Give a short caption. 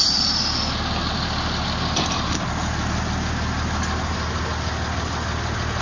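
Diesel engine of an Mk48-class narrow-gauge locomotive running steadily as the locomotive moves slowly through the points.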